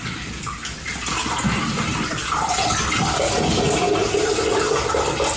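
Sweet wort running and dripping back into a stainless steel brew pot as a grain bag of mashed malt is twisted and squeezed by hand, wringing the liquid out of the spent grain. The flow gets louder after about a second and a half.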